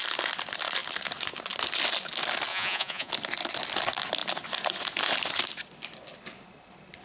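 Trading-card pack wrapper (a 2019-20 NBA Hoops fat pack) being torn open and crinkled by hand, a dense crackling that stops about five and a half seconds in.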